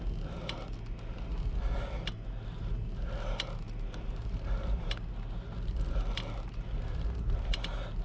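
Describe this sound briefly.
Wind buffeting the microphone over the rumble of bicycle tyres rolling on coarse chip-seal pavement.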